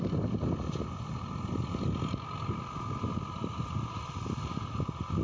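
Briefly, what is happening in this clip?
John Deere 2120 diesel tractor running under load while driving a PZ 165 rotary disc mower through grass, with a steady high whine over a low, uneven rumble. Wind buffets the microphone.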